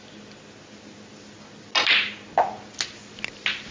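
A snooker shot: a sharp click of the cue ball striking the black about two seconds in, followed by a few fainter knocks as the balls run on. Otherwise a hushed arena.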